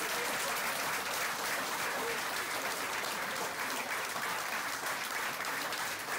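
Audience applauding: many hands clapping in a dense, steady, loud wash.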